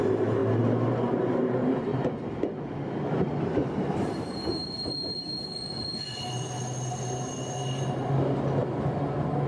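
Iyotetsu 50-type tram running on its rails, with a steady rumble; its wheels squeal on the rails in a high, steady whine from about three and a half seconds in, shifting to a different pitch for another couple of seconds before fading.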